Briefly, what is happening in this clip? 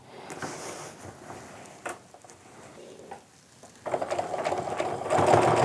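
Domestic sewing machine fitted with a ruler foot, stitching steadily through a quilt sandwich for ruler-work quilting.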